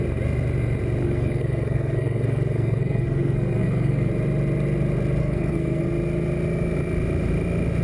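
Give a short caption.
Suzuki M800 V-twin motorcycle engine running steadily under way, with wind noise over the mounted camera.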